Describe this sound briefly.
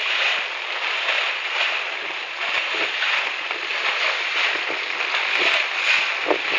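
Steady rush of floodwater with scattered small splashes and sloshes of people moving through it, in a yard flooded by rain that one storm drain cannot carry away.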